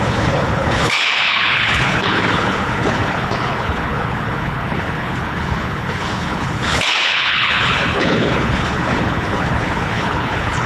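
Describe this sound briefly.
Baseball bat hitting pitched balls.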